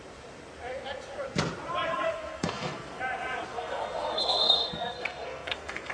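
A soccer ball kicked twice, a second apart, each kick a sharp thud echoing under an air-supported dome, while players shout.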